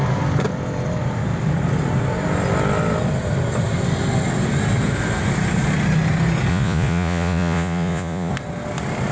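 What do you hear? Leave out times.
Roadside street noise: a steady low rumble of passing traffic with indistinct voices mixed in.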